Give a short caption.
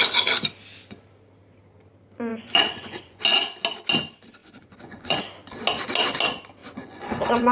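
Metal knife and fork scraping and sawing against a plate while cutting pancakes, in irregular rasping spells with short pauses.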